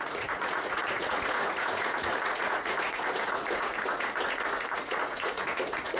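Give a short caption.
Audience applauding.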